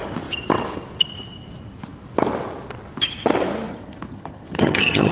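A tennis rally on a hard court: sharp racket-on-ball strikes and ball bounces about a second apart, with short shoe squeaks between them. Crowd applause and cheering rise near the end.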